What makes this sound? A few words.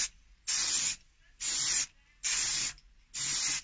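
spray can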